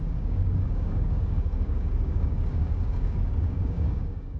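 Steady low rumble inside an Airbus A319 cockpit on the ground after an automatic landing, with faint steady hums above it. It fades out just before the end.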